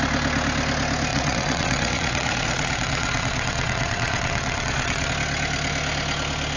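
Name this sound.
tractor engine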